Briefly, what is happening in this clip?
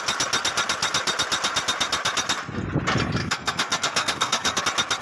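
HSSI-317 hydraulic post driver hammering a steel crash-barrier post into the ground.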